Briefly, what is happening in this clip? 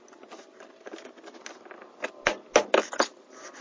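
Irregular sharp clicks and taps of pliers and a small driver against the plastic and metal parts of a 1/18-scale RC truck's front steering assembly as it is taken apart, with a louder knock late on.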